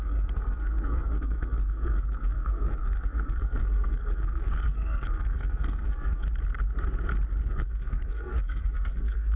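Mountain bike riding fast down a loose, rocky dirt trail: heavy, continuous wind rumble on the microphone over tyre noise on gravel, with scattered clicks and rattles from the bike.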